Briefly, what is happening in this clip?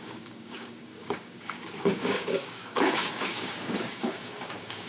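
Handling noise from unpacking a cardboard box: the flaps and contents are shifted about, with scattered rustles and a few short knocks.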